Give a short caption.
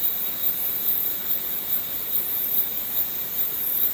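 Bornean rainforest insect chorus.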